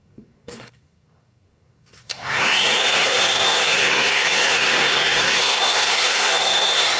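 After a couple of faint clicks, a Revlon One-Step hot-air dryer brush is switched on about two seconds in: its motor spins up with a quick rising whine, then runs steadily with a loud rush of air and a thin high whine.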